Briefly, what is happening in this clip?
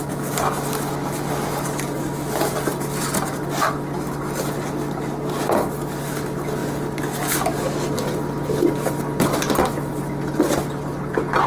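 Glass storage dishes and cardboard boxes being handled: irregular clinks and knocks of glass set down and moved.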